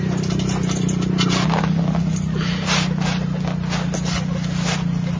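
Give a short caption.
Soft rustles and light taps of hands working flour-dusted noodle strands in and beside a metal basin, over a steady low hum.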